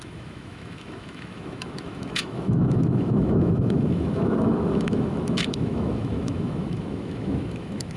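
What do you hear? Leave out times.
Thunderstorm: steady rain with scattered raindrop ticks and soft distant thunder rumbles.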